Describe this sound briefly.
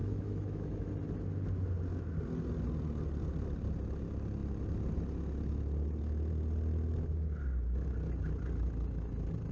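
Briggs & Stratton LO206 single-cylinder four-stroke kart engine running hard under race load, its pitch sliding down and back up as the throttle comes off and on through the corners.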